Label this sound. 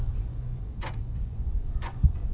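clock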